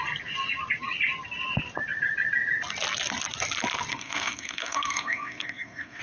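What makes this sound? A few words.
leaf litter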